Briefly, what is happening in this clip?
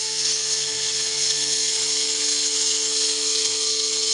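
Sustained drone from the performance's sound projection: two steady held tones under a high, hissing whine, unchanging throughout.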